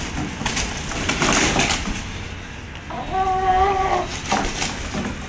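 White rooster scrambling across a tiled floor, with a loud flurry of wing flaps about one and a half seconds in, followed by one drawn-out chicken call lasting about a second.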